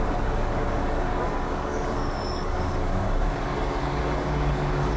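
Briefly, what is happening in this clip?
City street ambience: steady traffic noise.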